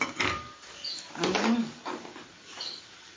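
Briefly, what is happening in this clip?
Close-up wet chewing, lip-smacking and sucking as a person eats a cooked fish head with her fingers: a run of short, sharp smacks and clicks.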